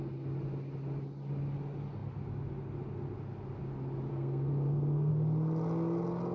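Dodge Challenger SXT's V6 engine heard from inside the cabin, running steadily and then rising in pitch and getting louder from about halfway through as the car accelerates.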